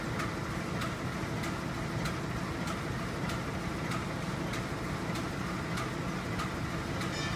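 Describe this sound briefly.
GE U18C (CC 201 class) diesel-electric locomotive's V8 diesel engine idling steadily.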